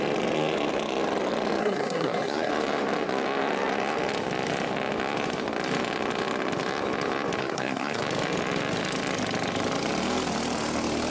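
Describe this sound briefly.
BT9 two-ring class longtail racing boat engines running flat out, a dense steady drone mixed with water noise.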